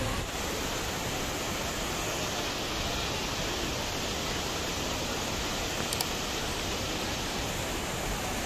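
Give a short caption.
Rushing water of a swollen, fast-flowing stream and tall waterfall: a steady, even rush with no breaks.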